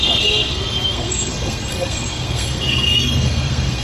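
Steady low street-traffic rumble, with short high-pitched tones twice, once near the start and once about three seconds in.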